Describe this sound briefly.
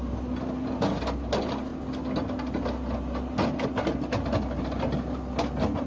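Komatsu PC130 hydraulic excavator's diesel engine running steadily at a constant pitch.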